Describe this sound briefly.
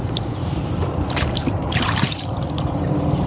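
Water splashing and trickling close to a rowboat as it moves along the river, in uneven bursts over a low steady rumble.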